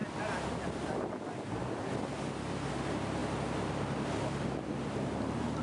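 Choppy sea splashing and rushing along the hull of a moving sightseeing boat, with wind buffeting the microphone and the boat's engine humming steadily underneath.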